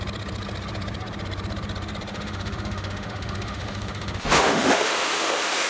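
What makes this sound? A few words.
engine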